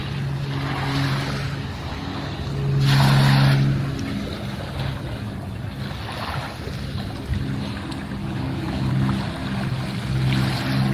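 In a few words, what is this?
waves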